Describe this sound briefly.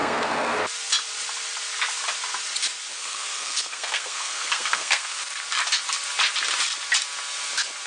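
A small wood fire burning with a steady rushing noise under a panel being heat-bent.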